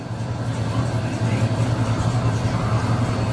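Close-miked chewing of a bite of raw jalapeño pepper, soft and wet, over a steady low hum that is the loudest thing heard.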